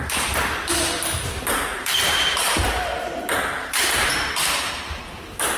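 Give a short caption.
Table tennis rally.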